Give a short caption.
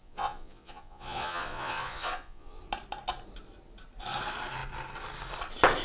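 Metal spatula tip scraping along a steel ruler as it presses a groove into a rigid foam block, in two drawn strokes. A few light clicks of the tool and ruler come between them.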